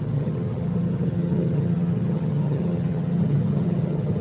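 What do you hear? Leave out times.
Ross DPM-1 double planetary mixer running and speeding up, its drive motor and high-viscosity blades turning in the stainless mix can.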